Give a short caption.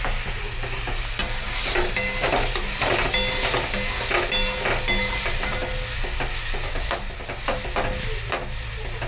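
A tomato masala sizzling in oil in an aluminium kadai, stirred and scraped with a metal spoon. The spoon clicks against the pan many times, and some strikes set the pan ringing briefly.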